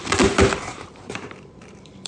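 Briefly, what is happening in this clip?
Cardboard shipping box being opened: packing tape cut and torn away and the cardboard flaps pulled back, in irregular rasps and knocks.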